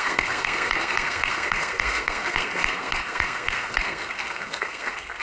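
Audience applauding, with one clapper standing out in loud, even claps about four a second. The loud clapping stops about three and a half seconds in and the applause fades away.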